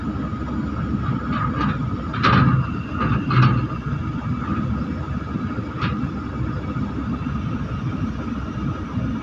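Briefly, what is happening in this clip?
Wheel loader's diesel engine running steadily as it loads a tractor trolley with earth.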